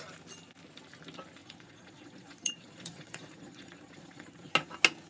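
Metal spoon clinking against a stainless steel saucepan while scooping from boiling water, with a low bubbling hiss underneath. The clinks come every second or so, the two loudest near the end, and then the sound cuts off suddenly.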